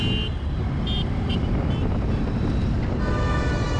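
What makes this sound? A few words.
traffic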